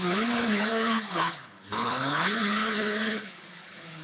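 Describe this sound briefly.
Derbi Senda dirt bike's engine revving up and down repeatedly as it pulls away and rides across the field.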